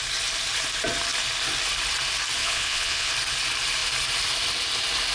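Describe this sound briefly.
Cubes of skirt steak sizzling as they brown in hot oil in a frying pan, turned with a slotted spatula that scrapes against the pan.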